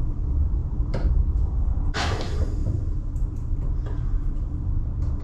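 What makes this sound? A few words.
machine tooling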